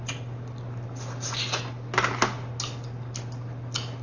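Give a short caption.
Close-miked eating of snow crab meat.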